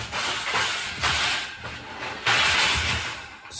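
Hissing background noise with no speech, fainter at first, then a louder stretch starting about two and a half seconds in that cuts off suddenly shortly before the end.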